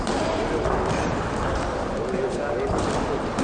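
Shouting voices from the corners and spectators in a large sports hall during a boxing bout, with a few thuds from the boxers' gloves and footwork on the ring.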